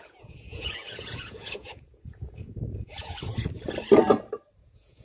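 Spinning reel being cranked against a hooked fish on a bent rod, a rasping whir in two stretches with a short pause between them, the second getting louder before it stops near the end.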